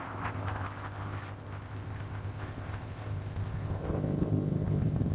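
Motorcycle engine running steadily while riding. For the first few seconds the engine is masked by rushing wind and handling noise on the microphone; its steady hum comes through clearly again about four seconds in.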